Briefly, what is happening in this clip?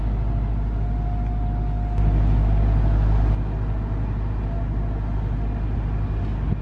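Jet airliners on final approach, a steady low rumble with a thin, steady engine whine above it.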